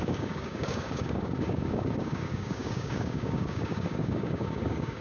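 Motor scooter riding along a bumpy dirt road: engine running and tyres over the rough surface, a steady, rough low noise.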